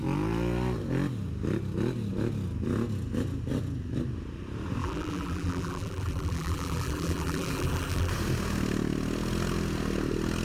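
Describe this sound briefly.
Side-by-side UTV engine running and revving, its pitch rising and falling again and again as the throttle is worked, with scattered knocks and rattles.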